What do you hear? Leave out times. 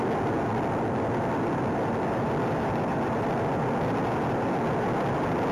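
Onboard sound of a Parkzone de Havilland Mosquito electric RC model in flight: propeller and motor noise mixed with wind rushing past the camera, loud and steady.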